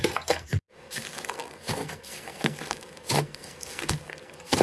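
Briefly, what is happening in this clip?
Hands squeezing and pressing slime in a bowl, making dense, irregular crackling, popping and squelching clicks.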